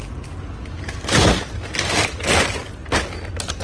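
Plastic bags rustling and crinkling as plastic-wrapped frozen seafood is handled and shifted about in a chest freezer, with a louder crunch about a second in.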